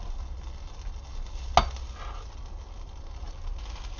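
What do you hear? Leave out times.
Sour kimchi and pork shank sizzling as they are stir-fried in a pot, the pork giving off its fat.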